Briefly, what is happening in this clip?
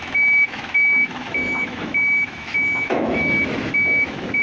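Forklift's warning beeper sounding.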